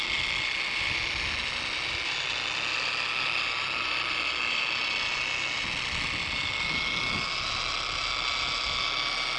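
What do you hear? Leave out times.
Bauer dual-action polisher running with its pad on the RV's front cap, buffing in wax.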